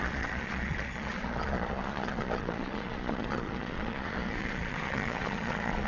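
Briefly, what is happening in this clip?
Mountain bike riding fast down a dirt singletrack: steady wind rush on the camera microphone over the low rumble of knobby tyres rolling on packed dirt, with scattered small clicks and rattles from the bike.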